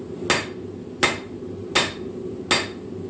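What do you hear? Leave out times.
Hand hammer striking a red-hot square steel bar on a railway-rail anvil, flattening the heated end into a goose-foot scroll end.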